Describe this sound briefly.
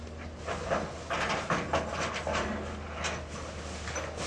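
XCMG excavator demolishing a building: the engine's steady low hum runs under a string of irregular crashes and clatters as walls and roofing are torn down and fall.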